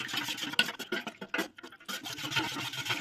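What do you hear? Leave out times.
A spoon stirring cornflour and milk in a steel bowl, rubbing and scraping against the metal in quick continuous strokes with a couple of brief breaks, working the lumps out of the batter.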